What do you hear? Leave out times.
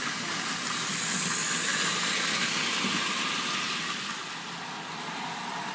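Vintage 1960s VB HO-scale electric model locomotives running on three-rail track: small motors whirring and heavy zamac freight wagons rolling on the rails, in a steady hiss.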